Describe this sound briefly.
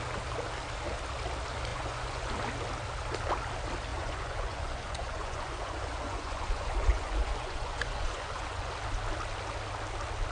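Shallow creek water running steadily over rocks: a continuous, even rush, with a few faint clicks.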